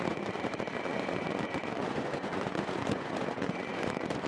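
Cockpit noise of a Thorp T-18 flying a loop: the engine and propeller running with a steady rush of wind over the airframe, and a faint high steady tone that fades in and out.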